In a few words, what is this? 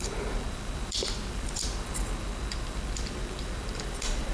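power adapter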